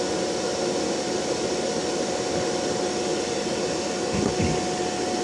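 Loud electric fan running steadily: an even rushing noise with a faint steady tone. One short knock about four seconds in.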